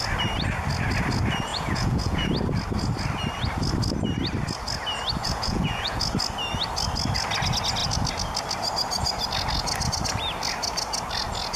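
Sedge warbler singing: a fast, scratchy chatter of clicking notes, with a rising whistled note repeated about twice a second through the first half and the chatter growing denser near the end, over a low rumble.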